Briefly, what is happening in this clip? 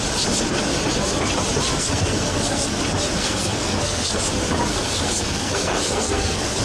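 Narrow-gauge steam locomotive U46.002 running slowly, with a steady rumble and frequent small clicks and clanks of its wheels and running gear.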